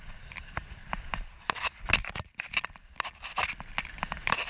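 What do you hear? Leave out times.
Mountain bike rattling and clicking over a bumpy dirt singletrack, with a steady low rumble of tyres and wind under dense, irregular knocks.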